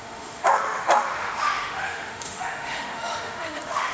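Dog barking: two loud, sharp barks about half a second apart, a little under a second in.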